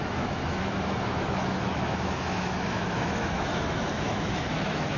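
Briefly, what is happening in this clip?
A bus engine running steadily amid road traffic noise, a low steady hum under a dense rush.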